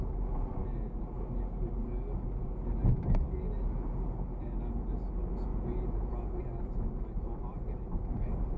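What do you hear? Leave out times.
Steady in-cabin road and engine rumble of a car driving through city streets, picked up by a dashcam, with a few brief thumps along the way.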